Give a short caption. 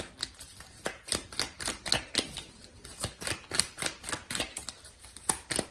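A deck of cards being shuffled by hand.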